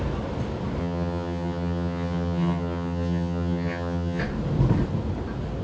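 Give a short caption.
Vienna U-Bahn train running, heard from inside the car: a steady rumble of wheels on rails.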